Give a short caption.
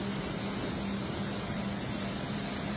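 Jute mill machinery running: the steady, dense noise of sliver-feeding and spinning frames at work, over a constant low hum.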